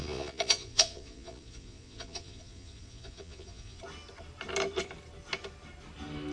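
A few sharp metallic clicks and clinks from hand work on motorcycle clutch parts and tools: two clicks about half a second in and a small cluster about four and a half seconds in.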